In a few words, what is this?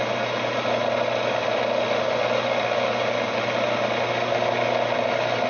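spindle motor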